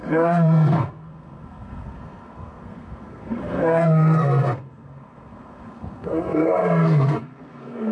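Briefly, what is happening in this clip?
Male lion roaring in a long bout.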